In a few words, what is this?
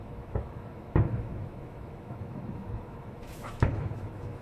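fireworks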